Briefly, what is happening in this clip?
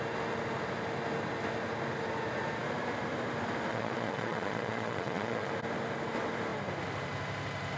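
Idling vehicle engines: a steady hum with a held low tone.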